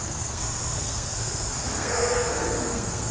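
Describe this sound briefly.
Insects chirring in a steady high-pitched drone over a low outdoor rumble.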